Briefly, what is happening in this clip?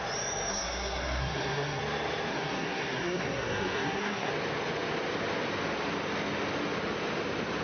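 Endeavour-class diesel railcar set running in along the platform, with several short, high squeals from the wheels or brakes.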